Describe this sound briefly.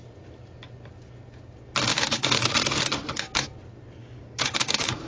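Bench-powered aftermarket gear-reduction starter motor fed through a thin jumper wire.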